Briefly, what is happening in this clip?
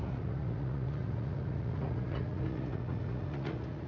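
Hydraulic excavator's diesel engine running steadily with a low hum as the bucket digs a trench in wet mud.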